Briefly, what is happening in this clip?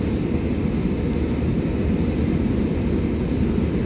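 Steady cabin noise of an Airbus A320 jet airliner in flight, heard inside the cabin at a window seat: an even, deep rush of engine and airflow noise that does not change.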